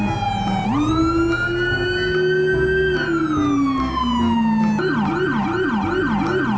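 Police car siren in wail mode, rising and falling slowly in long sweeps. About four and a half seconds in it switches to a fast repeating yelp.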